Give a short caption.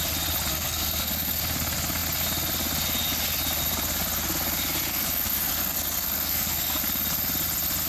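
Sikorsky UH-60A Black Hawk helicopter running on the ground, its twin General Electric T700 turboshaft engines and main rotor turning, with a steady high turbine whine over the rotor and engine noise.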